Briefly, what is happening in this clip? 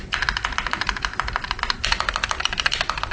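Typing on a stock Keychron Q8 mechanical keyboard with Gateron G Pro Red linear switches, a steel plate and double-shot PBT OSA keycaps.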